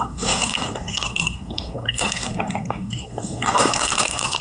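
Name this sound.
fishing reel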